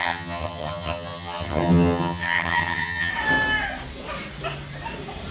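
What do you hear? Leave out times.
Roosters crowing repeatedly, about six crows spread over the span.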